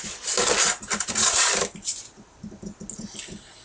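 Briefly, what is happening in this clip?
Cardboard and plastic action-figure packaging being handled and rustled.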